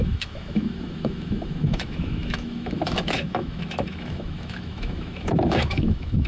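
Scattered clicks and knocks of fishing gear being handled against an aluminum boat's side rail over a low, steady wind rumble; the loudest knocks come a little before the end.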